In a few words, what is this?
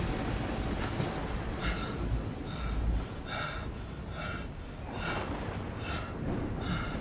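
rumble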